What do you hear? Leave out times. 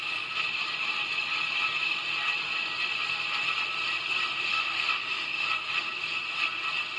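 2x72 belt grinder running a fine Scotch-Brite surface conditioning belt, with a knife blade's flat held against it: a steady, loud whir with a high, even ringing tone.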